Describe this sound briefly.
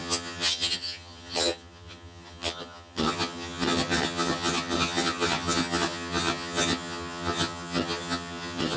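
Hand-operated boiler test pump being worked, with a dense run of metallic clicking and rattling from its handle and valves. Before that there are scattered small metallic clicks as pipe fittings are handled.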